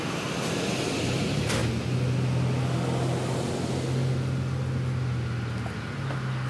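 A motor running with a low steady hum over a hiss, its pitch shifting slightly near the end, and one sharp click about one and a half seconds in.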